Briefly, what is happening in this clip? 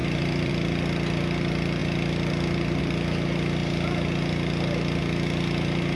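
Pindad hydraulic excavator's diesel engine running steadily, with a fast low pulsing beneath.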